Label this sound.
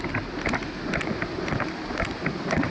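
footsteps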